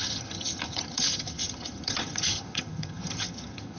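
Hook-and-loop (Velcro) straps on a canvas annex draught skirt being peeled apart and pressed through: a few short scratchy rips with fabric rustling, the loudest about two seconds in.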